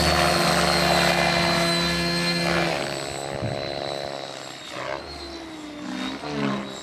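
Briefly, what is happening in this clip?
Align T-Rex 700 radio-controlled helicopter flying aerobatics, its rotor and drive giving a steady whine whose pitch bends up and down through the manoeuvres.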